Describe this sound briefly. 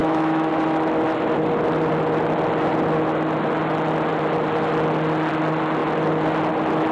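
Model aircraft's motor and propeller, recorded from on board, running steadily under power over a constant rush of air.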